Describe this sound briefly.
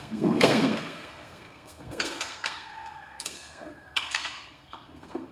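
Hands handling a 12-inch rack tom.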